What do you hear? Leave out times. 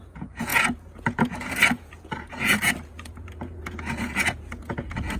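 Draw knife shaving a black locust peg blank on a shave horse, in repeated pull strokes as the blank is squared.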